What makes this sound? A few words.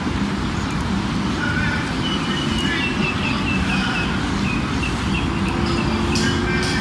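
birds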